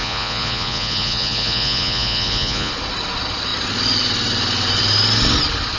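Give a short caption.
Royal Enfield Interceptor 650's parallel-twin engine running steadily at low speed in crawling street traffic.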